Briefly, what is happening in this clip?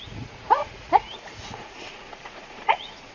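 Young dog giving about nine short, high yips that each fall in pitch, spaced irregularly, with faint bird chirps in the background.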